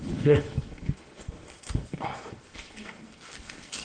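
A short spoken "yes" (네), then faint hearing-room background: scattered soft knocks and rustles with a distant murmur of voices.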